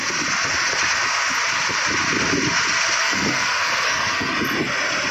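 Combine harvester running steadily as it cuts standing wheat, with a few gusts of wind buffeting the microphone.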